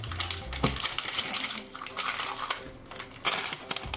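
Crinkling and crackling of a thin plastic wrapper bag handled between the fingers, with small clicks of a plastic toy container and lid: a blind-box toy being opened.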